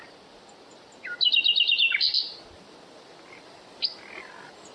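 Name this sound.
birds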